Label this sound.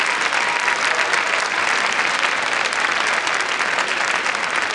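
applause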